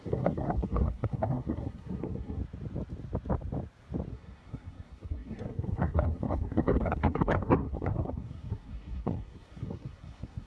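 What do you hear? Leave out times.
Strong, gusty wind buffeting the phone's microphone in surges.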